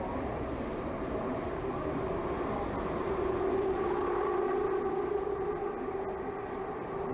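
MTR M-train electric multiple unit running at speed in a tunnel, heard from inside the car: a steady rumble of wheels on rail, with a whine held on a few steady pitches. This whine is the howl the uploader singles out in car A237.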